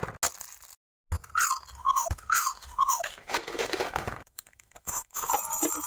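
Close-miked eating: crunchy bites and chewing into a glazed, sauced snack on a skewer, with mouth noises.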